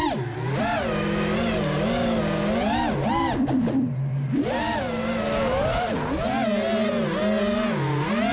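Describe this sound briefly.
GEPRC AX-5 five-inch FPV quadcopter's brushless motors and Dalprop 5040 propellers whining loudly, the pitch constantly swooping up and down as the throttle changes.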